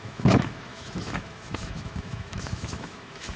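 Handling noise on a handheld microphone: one sharp thump about half a second in, then faint light knocks and rustles, as of papers being handled near the microphone.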